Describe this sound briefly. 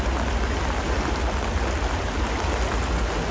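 Steady rain falling, an even hiss broken by a few sharp clicks.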